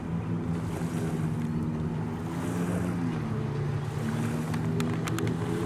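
A 1995 Sea-Doo GTX jet ski's Rotax 657X two-stroke twin engine runs fast over the rush of its spray. The drone's pitch dips briefly about two and a half seconds in and climbs back, then grows a little louder near the end, with a few faint clicks about four and a half seconds in.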